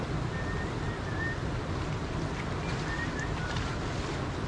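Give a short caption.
Steady rushing of a fast, swollen river running through rapids and around boulders.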